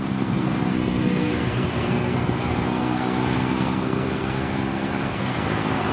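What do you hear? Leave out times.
CAT 320D hydraulic excavator's diesel engine running steadily as the machine works.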